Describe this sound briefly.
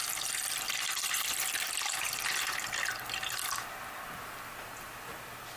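Cold water poured from a glass measuring jug into a glass baking dish over bamboo skewers, splashing and trickling.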